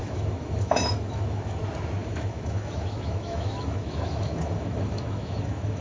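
Kitchen clatter while rotis are being made: one sharp clink with a short ringing about a second in, then a few faint light clicks, over a steady low hum.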